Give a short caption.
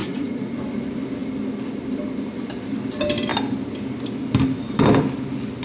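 Kitchen sounds at a wok on a gas stove.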